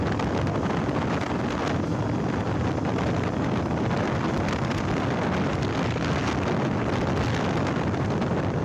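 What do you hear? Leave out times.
Loud, steady wind buffeting the microphone of a motorcycle in motion, with the bike's engine running underneath.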